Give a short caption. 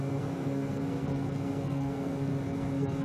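Light single-engine propeller airplane in flight, heard from inside the cabin: the engine and propeller make a loud, steady drone that stays even throughout.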